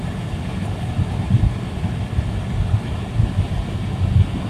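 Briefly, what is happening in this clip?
Low, steady rumble of a moving car heard from inside the cabin, with occasional low bumps from the road.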